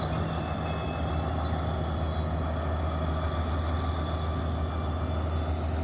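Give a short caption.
Sri Lanka Railways Class S diesel multiple unit running slowly into the platform, its diesel engine giving a steady low drone.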